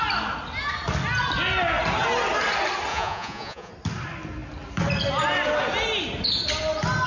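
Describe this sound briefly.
Volleyball rally on a hardwood gym court, echoing in the hall.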